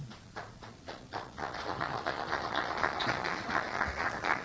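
Rapid, uneven series of sharp taps, several a second, growing denser and louder about one and a half seconds in.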